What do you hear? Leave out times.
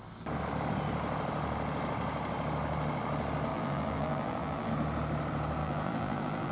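Vintage tractor engine running steadily under load as it pulls a mounted plough through stubble.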